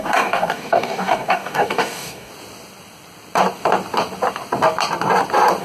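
A 3.5-inch floppy disk being pushed into a Macintosh Portable's floppy drive: two spells of quick, irregular plastic clicks and rattles, the second starting about three and a half seconds in.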